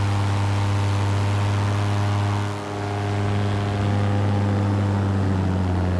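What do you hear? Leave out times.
Paramotor engine and propeller running steadily in flight.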